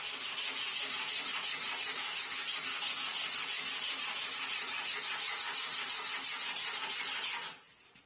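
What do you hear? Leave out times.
A strip of sandpaper wrapped around a wooden mast, pulled rapidly back and forth in a shoeshine motion to sand the spar round.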